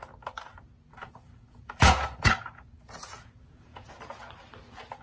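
Overhauled Air Warriors Tactical Storm foam blaster's mechanism clacking twice, about half a second apart, followed shortly by a brief puff of air as the held air is let out. This is an air-seal test on the hot-glued blaster. Light plastic clicks and handling noise come before and after.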